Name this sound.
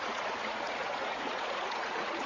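stream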